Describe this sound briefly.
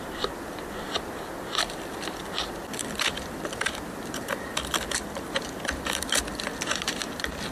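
Knife blade scraping shavings off a resin-rich pine branch stub (fatwood) in short, sharp strokes.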